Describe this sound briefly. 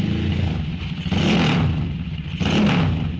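Motorcycle engine running through an RJM racing muffler freshly repacked with new glasswool, being tried out after the repack.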